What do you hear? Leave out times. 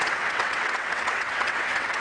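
Audience applauding: many hands clapping in a dense, steady stream at the close of a lecture.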